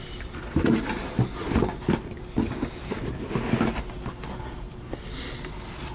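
A few light knocks and taps at uneven intervals, the sound of sealed cardboard trading-card boxes being handled and set down on a table.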